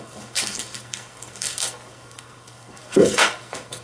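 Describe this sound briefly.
A kitten's paws scuffling and rustling on a cloth pillow cover a few times.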